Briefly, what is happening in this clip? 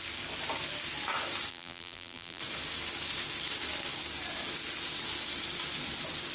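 Semolina-coated sardines sizzling steadily as they shallow-fry in oil in a nonstick pan. A few clicks of a spoon against the pan come as the fish are turned.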